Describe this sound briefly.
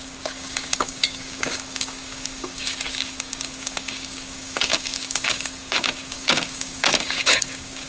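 Wood campfire crackling and popping in irregular sharp snaps, with a faint steady hum underneath.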